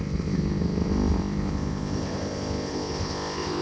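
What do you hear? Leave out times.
Engine of a homemade two-wheel-drive motorcycle revving hard under load as it is worked through deep mud and water.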